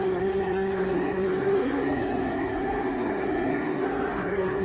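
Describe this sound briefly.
2008 Yamaha R6's inline-four engine running hard in third gear on track.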